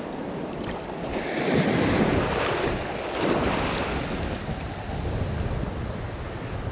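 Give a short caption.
Wind buffeting the microphone over sea waves washing in shallow water.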